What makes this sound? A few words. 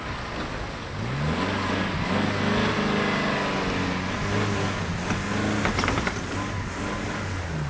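car engine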